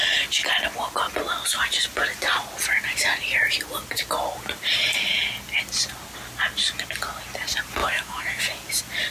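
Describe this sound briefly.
A young woman whispering close to the microphone, breathy speech that comes and goes in short phrases, with a few small handling clicks.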